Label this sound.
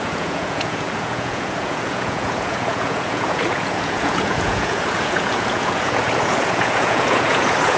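river water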